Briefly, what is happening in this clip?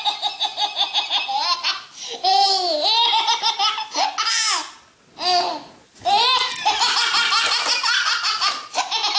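A baby belly laughing in several bursts of rapid, pulsing, high-pitched laughs with short gaps between.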